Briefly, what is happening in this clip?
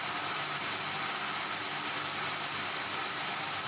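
Chiller plant-room machinery running: a loud, steady whirring noise with a constant high-pitched whine over it.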